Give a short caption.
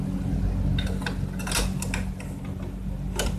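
Scattered plastic clicks and knocks from an HP Officejet K7108 inkjet printer as an ink cartridge is seated and its cover shut.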